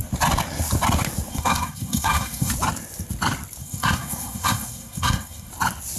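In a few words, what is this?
horse hooves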